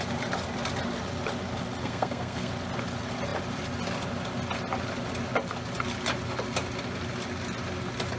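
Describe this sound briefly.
Hard-rock gold ore processing plant running: a steady hum of electric motors under continuous rattling and frequent sharp cracks of ore being crushed and ground.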